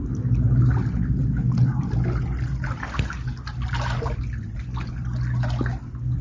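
Small waves lapping and trickling against shoreline rocks, with little splashes and drips, over a steady low hum.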